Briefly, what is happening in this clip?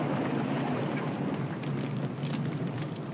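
Two loud blasts close together.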